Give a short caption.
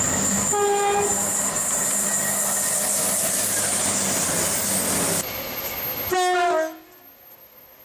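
British passenger trains in turn sounding two-tone horns and passing.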